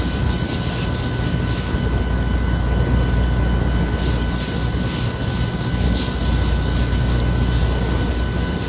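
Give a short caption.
Steady low hum of a running ventilation unit.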